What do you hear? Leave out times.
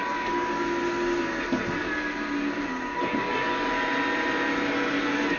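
Drive motors of a small wheeled line-following robot whining as it drives and turns, the pitch shifting as the motors change speed, with a few faint clicks.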